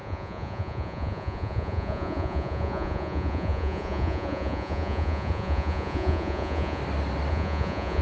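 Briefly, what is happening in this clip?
KiHa 183-5200 series diesel multiple unit pulling in along a platform: diesel engine rumble and rail noise grow as it approaches and rolls past.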